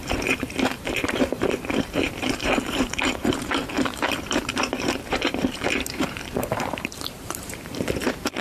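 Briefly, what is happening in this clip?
Close-miked chewing of a deep-fried shumai (a frozen meat dumpling fried crisp): many small crisp crunches and wet chewing clicks, with a few louder crunches.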